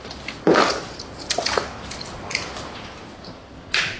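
A few irregular footsteps and shoe scuffs on concrete stairs, each with a short echo.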